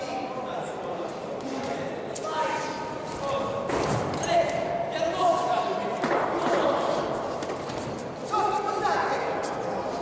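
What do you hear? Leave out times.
Voices shouting and calling out in an echoing sports hall during a boxing bout, with occasional thuds.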